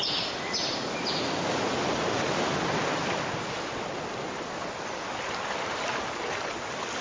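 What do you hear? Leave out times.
Ocean surf washing onto a beach in a steady wash of noise, swelling with each wave.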